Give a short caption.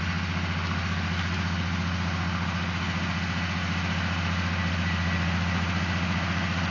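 Komatsu D58P crawler bulldozer's diesel engine running at a steady speed as the machine pushes dirt.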